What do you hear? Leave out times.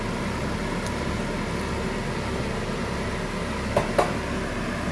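Steady hum of a kitchen fan running.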